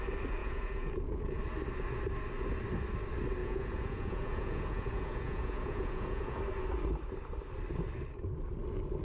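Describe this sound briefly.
Steady rumble and wind buffeting on a camera mounted on a moving mountain bike rolling over a dirt trail, with a constant hum underneath.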